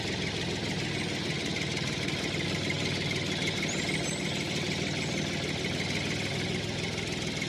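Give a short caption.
Tractor engine running steadily at an even pace.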